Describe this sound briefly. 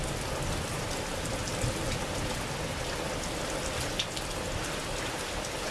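Thunder.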